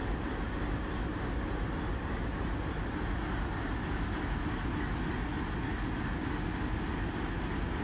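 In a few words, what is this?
diesel locomotive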